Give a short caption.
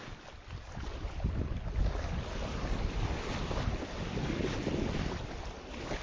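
Wind and waves rushing past a sailing yacht under sail in open sea, rising and falling in slow swells.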